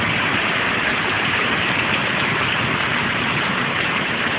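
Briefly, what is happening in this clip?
Heavy rain pouring down in a steady, dense hiss, with water running across paving.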